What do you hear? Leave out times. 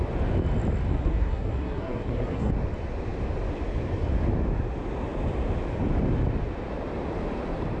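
Steady roar of surf breaking on the beach, with wind buffeting the microphone.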